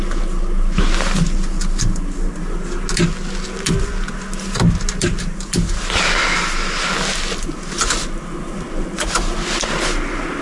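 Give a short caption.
Scattered light clicks and knocks with some rustling from handling things in a truck cab, over a faint steady low hum.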